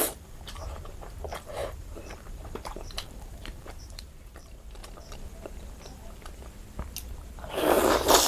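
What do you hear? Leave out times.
Close-miked eating sounds of a person chewing rice and chicken curry eaten by hand: scattered wet smacks and small clicks of the mouth.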